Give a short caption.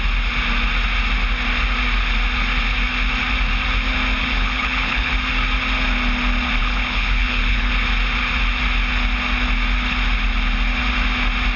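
Electric motor and propeller of a large radio-controlled Cessna 185 float plane in flight, heard from on board: a steady, loud drone with a held tone and a rush of air noise.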